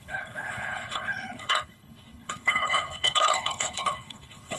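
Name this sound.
rooster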